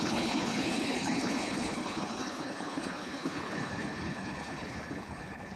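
Freight train of loaded tank cars rolling along the rails, the steel wheels giving off a thin, steady high squeal. The sound fades steadily as the last cars pull away.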